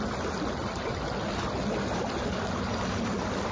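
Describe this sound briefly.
River water flowing and lapping at the bank, a steady rushing noise.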